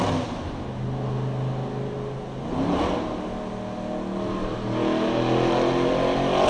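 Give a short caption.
2020 Lamborghini Urus twin-turbo V8 with a Capristo catback exhaust, 200-cell cats and a Stage 1 remap, heard from inside the cabin. It accelerates hard through the gears.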